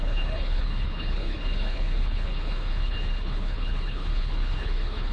西門圓環, Tainan City - Traffic violation
Traffic violation, Traffic sound, Driving between the police and the dispute, Bird call
18 February 2017, 10:36